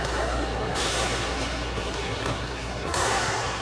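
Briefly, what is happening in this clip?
Badminton rackets striking a shuttlecock in a doubles rally, sharp hits at irregular intervals, with voices, in a large echoing hall.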